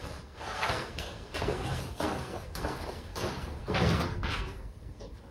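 A run of soft knocks and scuffs, roughly two a second and unevenly spaced: handling or movement noise.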